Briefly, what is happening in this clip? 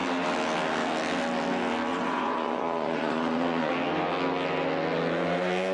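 Grand Prix racing motorcycles passing one after another at high revs. Several engines overlap, their pitch rising and falling as they accelerate and change gear.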